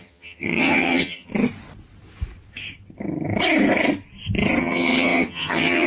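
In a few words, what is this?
dog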